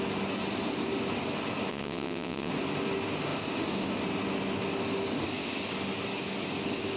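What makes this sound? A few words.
machinery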